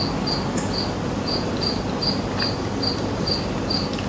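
A cricket chirping faintly and steadily, short high chirps about two to three a second, over quiet room tone.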